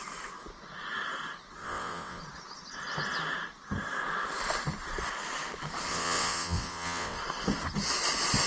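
Rural outdoor ambience: a steady hiss with a few faint bird chirps, and soft footsteps through tall grass in the second half.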